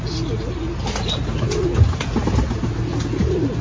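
Racing pigeons cooing softly in the loft, low wavering calls repeating throughout, with a few sharp light clicks.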